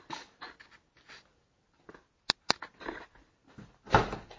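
Handling noise from a handheld camera being moved about: light rustles and shuffles, two sharp clicks about two and a half seconds in, and a louder rustle near the end.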